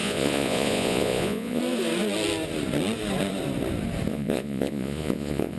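A Yamaha YZ125 two-stroke motocross bike's engine is ridden hard, its pitch climbing and dropping over and over with the throttle and gear changes. A second bike's engine runs close by. A few knocks and clatters from the bike over the rough track come near the end.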